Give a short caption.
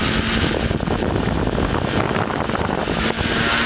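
Small multicopter drone's electric motors and propellers whirring steadily, with wind rushing over its microphone.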